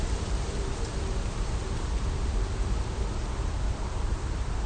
Tempelhofer Feld, Berlin, Deutschland - Sunday morning, wind in poplars
autumn Sunday morning, wind and churchbells
(Sony PCM D50, DPA4060)
Berlin, Germany, 12 October 2014, 10:00